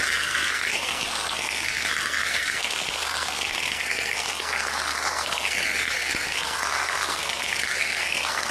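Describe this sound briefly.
Large audience applauding steadily.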